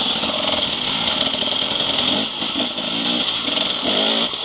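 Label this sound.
motorcycle engine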